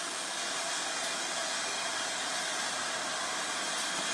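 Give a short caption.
Steam locomotive letting off steam.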